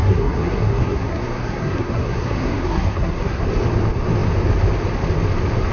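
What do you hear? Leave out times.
Car driving along a road.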